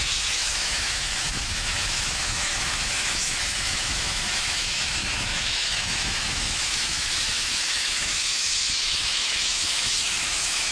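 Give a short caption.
Steam locomotive letting off steam.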